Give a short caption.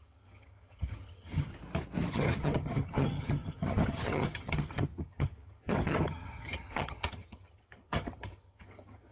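Plastic tool cases being handled and shifted: latches clicking, hard plastic knocking and scraping, with bursts of rustling, in irregular spells with short pauses.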